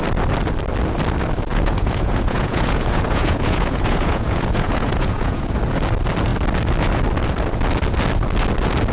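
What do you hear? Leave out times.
Loud wind buffeting the microphone of a phone held in a moving vehicle, over the steady rumble of the vehicle's tyres and engine at speed.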